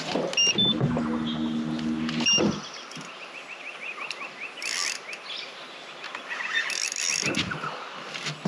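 Spinning reel being wound in during a lure retrieve, giving a fast, even ticking for several seconds. Before it comes a low steady hum lasting about a second and a half, which ends in a knock.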